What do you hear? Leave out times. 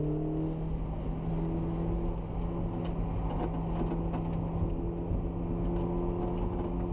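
Mazda MX-5's four-cylinder engine heard from inside the open cabin under hard driving. The note holds steady, climbs under acceleration and drops sharply at gear changes.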